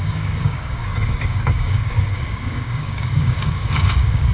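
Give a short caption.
Wind buffeting the microphone aboard a Dufour 45e yacht racing under sail, with water rushing along the hull.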